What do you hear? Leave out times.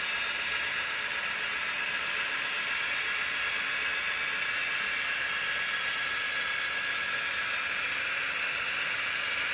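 HO scale model train running on the layout: a steady whir of the diesel locomotives' motors and wheels rolling on the track.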